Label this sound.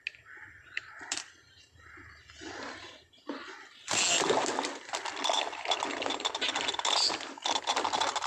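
rustling leaves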